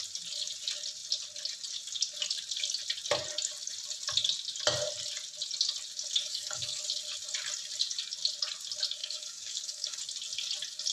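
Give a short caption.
Cempedak fritters deep-frying in hot oil in a wok.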